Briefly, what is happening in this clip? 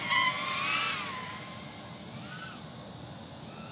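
Brushless motors of a 100 mm mini racing quadcopter whining in flight, the pitch rising and falling as the throttle changes.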